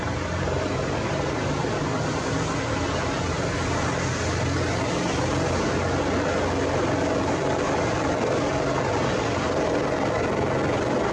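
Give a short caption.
Bell 412EP twin-turbine helicopter at full rotor speed, a steady hum of rotor and turbine tones.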